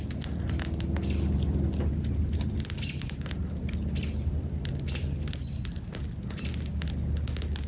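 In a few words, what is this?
twigs snapping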